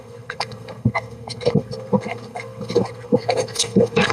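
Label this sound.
wood handling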